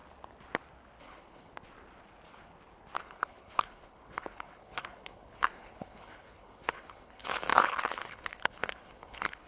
Middelkerke, Belgique - Solen shells
During the low tide on a vast sandy beach, walking on shells. There's a small mountain of solen shells, called in french "knives".